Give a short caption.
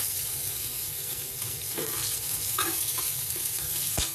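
Sliced onion and ginger sizzling in hot oil in a wok, stirred with a spatula that scrapes and taps against the pan: a steady sizzle with frequent sharp clicks.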